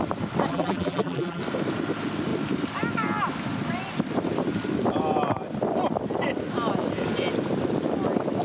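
Wind buffeting the microphone over the steady running of a dinghy's outboard motor and rushing water as the boat crosses choppy water, with a few faint snatches of voice.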